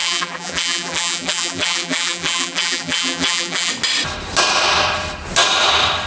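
A hand hammer striking the top of a 16 mm steel square-bar drift, driving the old wooden handle out of the eye of a ball-peen hammer head that rests on a swage block. The blows come fast and even, about four a second, then thin to a couple of separate blows near the end.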